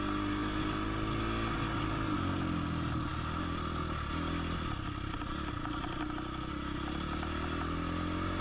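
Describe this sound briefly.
Husqvarna dirt bike engine heard from on the bike while riding a trail, revving up and down again and again with the throttle and gear changes.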